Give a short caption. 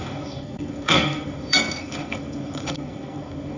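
Cutlery clinking against dishes.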